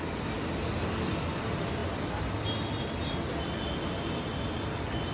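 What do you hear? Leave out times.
Steady road-traffic rumble.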